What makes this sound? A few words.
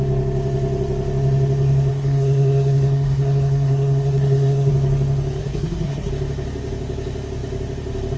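car engine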